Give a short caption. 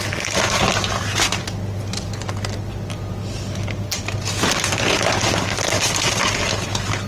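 Plastic bag of shredded cheese crinkling as it is handled, in two bouts of rustling.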